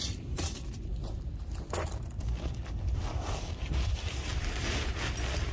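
Two sharp knocks about a second and a half apart, then a rushing noise of wind on the microphone that grows louder from about halfway through.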